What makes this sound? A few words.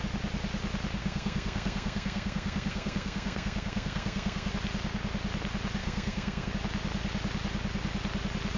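machine hum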